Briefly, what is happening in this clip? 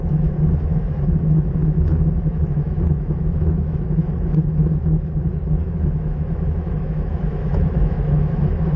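Steady wind and road noise from a camera riding on a racing bicycle at speed: a constant low rush with no breaks.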